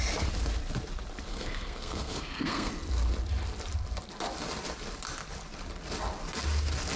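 Thin plastic food bag pulled off a roll, torn off and crinkled open by hand: irregular rustling with scattered sharp crackles, a few louder ones near the end.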